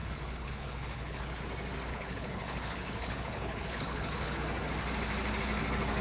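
Heavy diesel truck engine idling with a steady low hum, growing louder near the end.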